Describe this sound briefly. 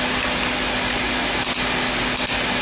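Computer mouse buttons clicking, scattered and irregular, several of them in quick double clicks, over a faint steady hum.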